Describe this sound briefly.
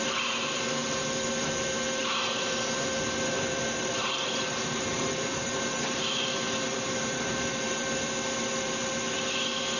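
Okuma CNC lathe spindle turning a 304 stainless steel rod, a steady machine hum with a high whine, while a grooving tool cuts the rod.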